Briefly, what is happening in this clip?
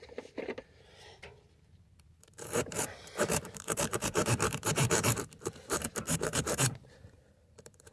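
Steel T-handle reamer from a tire plug kit being worked in and out of a puncture in a trailer tire's tread, rasping against the rubber in several bursts of quick strokes with short pauses between.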